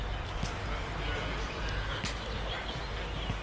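A roundnet rally: three sharp smacks of the ball being struck, about half a second in, midway and near the end, over a steady low rumble.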